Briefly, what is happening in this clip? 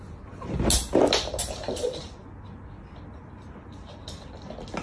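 Several sharp knocks and clatters in two groups.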